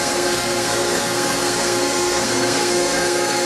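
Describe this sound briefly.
Sandblast cabinet running with compressed air at about 120 to 140 PSI: a steady hiss of rushing air over the even hum of a motor holding a steady pitch.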